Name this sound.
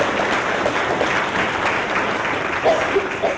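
applause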